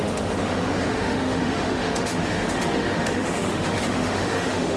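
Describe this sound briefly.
EMD SD40-3 diesel locomotive rolling past slowly.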